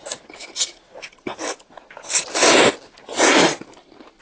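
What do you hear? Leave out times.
Close-miked eating: several loud slurps of noodles with chewing between them.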